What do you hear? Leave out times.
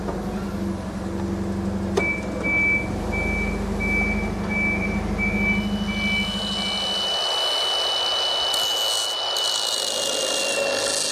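A steady low machine hum with scattered metallic clinks and knocks.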